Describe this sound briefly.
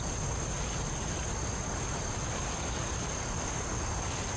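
A steady, high-pitched chorus of insects chirping, typical of crickets, with a few scattered soft clicks and rustles from wire fencing being handled.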